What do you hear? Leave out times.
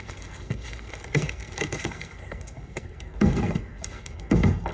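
Metal corner trim being pried and bent off an old truck camper's wall, giving a few sharp cracks and knocks.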